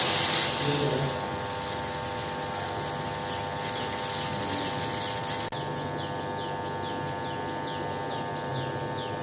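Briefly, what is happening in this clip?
Rasam boiling vigorously in a steel pot on a gas stove.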